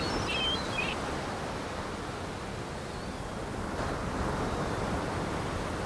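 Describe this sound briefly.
Steady rush of small waves washing against a rock breakwater.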